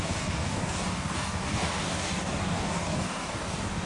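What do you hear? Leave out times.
Military helicopter hovering low, its rotors and turbine engines making a steady, fluttering drone, mixed with the engines of speedboats running beneath it and wind buffeting the microphone.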